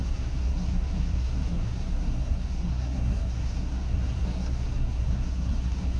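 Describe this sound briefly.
Ashok Leyland bus's diesel engine running steadily under way, heard from inside the cab beside the driver, a constant low drone over road noise.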